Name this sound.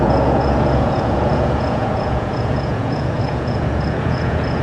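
insect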